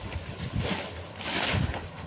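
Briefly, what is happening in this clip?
Paper rustling and crinkling in irregular crackles as sheets are handled, torn and folded by hand.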